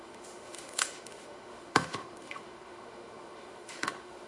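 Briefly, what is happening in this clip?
Crab leg shells being cracked and pulled apart by hand, with wet squishing and chewing and sharp cracks and clicks scattered throughout.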